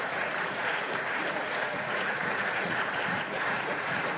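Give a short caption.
Members of parliament applauding: dense, steady clapping.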